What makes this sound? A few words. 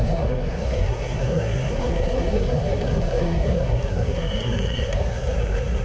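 wind noise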